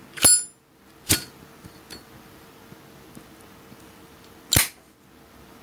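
Zippo lighter handled in three sharp metallic clicks: the lid flips open with the ringing Zippo clink, the flint wheel is struck about a second in, and the lid snaps shut near the end. A faint steady hum runs between the strike and the close.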